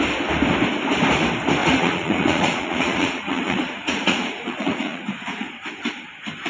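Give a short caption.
Passenger train coaches rolling past, wheels clicking over the rail joints.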